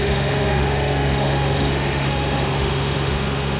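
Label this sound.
ride-on mower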